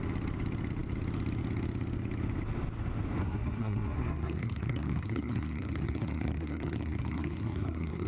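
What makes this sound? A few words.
motorcycle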